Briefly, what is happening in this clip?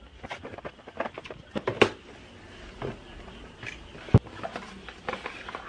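Small objects being handled on a shelf: wallets, boxes and papers picked up and set down, with scattered knocks and taps as things meet the shelf and a plastic mesh basket.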